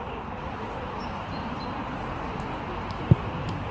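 Outdoor ambience: a steady background rush with a few faint bird chirps, and a single dull thump about three seconds in.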